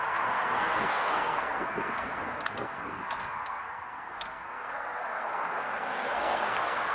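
Road traffic: cars passing, their tyre noise swelling, fading about halfway through and swelling again. A few faint clicks sound in the middle.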